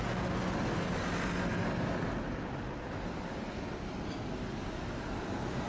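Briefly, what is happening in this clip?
Airbus A330's twin jet engines at takeoff power as the airliner climbs away: a steady low rumble and rush that slowly fades.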